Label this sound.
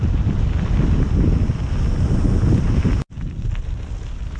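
wind noise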